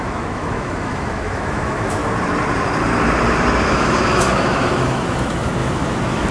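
A city bus driving past, its engine rumble and tyre noise swelling to a peak about three to four seconds in and then fading.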